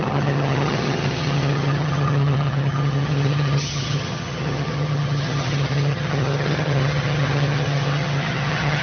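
Metrolink commuter train's diesel locomotive running steadily as it pushes the train out of the station. Short hisses of air come about four seconds in and again around five and a half seconds, as the locomotive passes.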